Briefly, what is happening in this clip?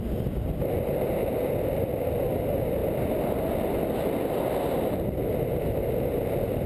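Wind rushing over an action camera's microphone in paraglider flight.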